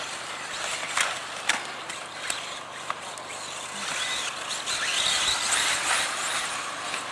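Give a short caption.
Electric 1/10-scale 4WD RC buggies racing on a dirt track: a high, rising and falling whine of brushless motors over tyre and gravel noise.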